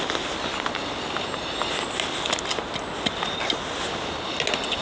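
Knife and fork clinking and scraping on a plate in a scatter of short sharp clicks, the loudest pair a little before the end, over a faint steady woodland hiss.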